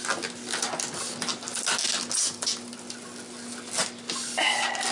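Clear protective plastic film being peeled off a new monitor, crackling and rustling in several short strokes, the loudest a little under two seconds in, over a steady low hum.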